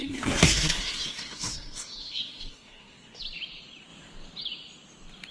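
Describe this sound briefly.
Birds chirping and calling in the woods around the lake, with a few knocks and splashes from the boat and fishing tackle.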